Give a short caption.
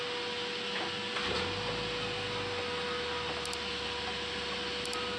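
Large sawmill band saw running with a steady hum while timber is fed past the blade.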